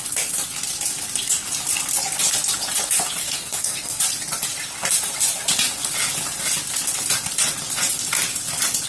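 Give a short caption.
Eggs and sausages sizzling and spitting in hot oil in a frying pan.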